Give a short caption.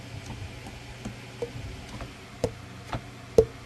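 Keys of a Julius ST-90 Series 2 alto saxophone pressed and released by hand.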